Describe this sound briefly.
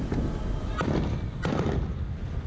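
Aerial fireworks bursting: a string of sharp bangs over a continuous low rumble.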